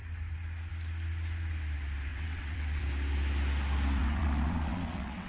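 A car going by, swelling to its loudest about three to four seconds in and then fading, over a steady low rumble.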